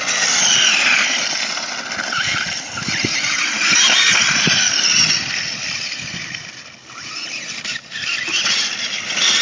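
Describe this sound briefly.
Brushless electric motor of a Venom VMX 450 radio-controlled dirt bike whining.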